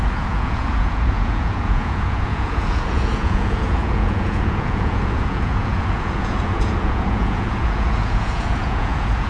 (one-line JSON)
{"title": "Parodų g. 2, Vilnius, Lithuania, traffic", "date": "2022-05-28 20:11:00", "latitude": "54.67", "longitude": "25.22", "altitude": "94", "timezone": "Europe/Vilnius"}